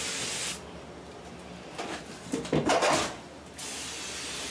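Aerosol can of silicone spray lubricant hissing in two short bursts, one at the start and one near the end, as the wheel rim is lubed for mounting a tire. A brief clatter of handling comes in between.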